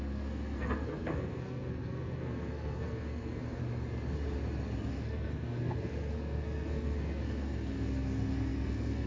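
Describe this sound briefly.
Komatsu PC350 excavator's six-cylinder diesel engine running under working load, its note shifting as the boom, arm and bucket are moved hydraulically. A few short metallic knocks come from the working machine.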